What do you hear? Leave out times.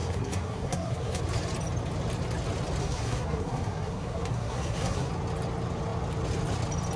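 Semi truck's Caterpillar 3406B diesel engine running under way, heard inside the cab as a steady low drone with road noise; the engine note shifts a few times, and light cab rattles click now and then.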